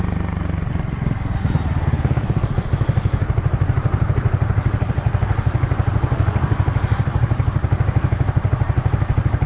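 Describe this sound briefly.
Yamaha XSR155's 155 cc single-cylinder engine running under way.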